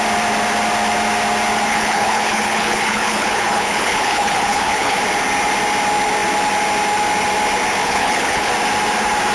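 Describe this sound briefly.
Old turret lathe running under power: its electric motor, belt drive and headstock gearbox make a loud, steady mechanical hum and whir.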